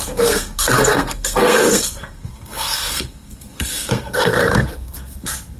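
Handling noises: plastic items of a blood glucose testing kit rubbed and slid on a wooden desk in several rasping strokes, with a sharp click just after the start.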